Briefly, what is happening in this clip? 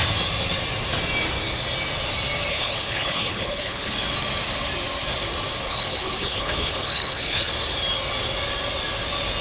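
Union Pacific double-stack container train rolling past.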